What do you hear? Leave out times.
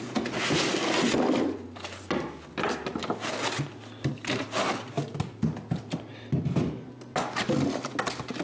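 Cardboard box and packing handled while a DC power supply is unpacked.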